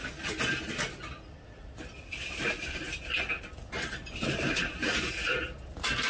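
Metal cookware being handled: a string of clanks, knocks and scrapes, several with a brief metallic ring, the loudest clank about six seconds in.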